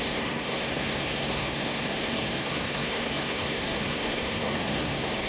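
Propellant sprayed from a pressurised can into the intake of a 1.2-litre three-cylinder engine running at idle: two short bursts, then a continuous hiss over the engine. The added fuel forces the mixture rich to test whether the downstream O2 sensor responds.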